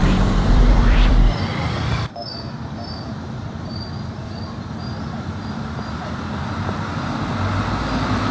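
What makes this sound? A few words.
traffic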